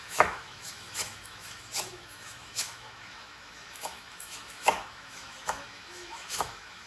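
Kitchen knife chopping lemongrass root on a thick round wooden chopping board: a steady run of sharp knocks, a little more than one a second, the loudest about half a second in and a little past the middle.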